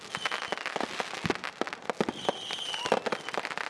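Many consumer fireworks going off at once: a dense, irregular string of sharp bangs and crackles, with a brief shrill whistle about two and a half seconds in.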